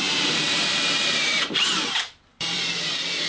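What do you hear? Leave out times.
AEG cordless drill boring pilot holes into a plywood wall: a few short trigger blips.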